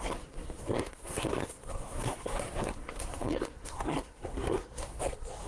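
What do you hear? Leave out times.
A person crunching and chewing mouthfuls of shaved ice mixed with small ice cubes, close to the microphone.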